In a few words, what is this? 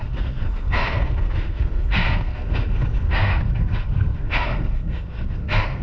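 breathing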